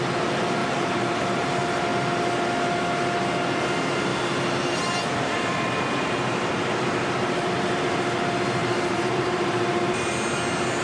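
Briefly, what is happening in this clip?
HOMAG CNC machining center running a program.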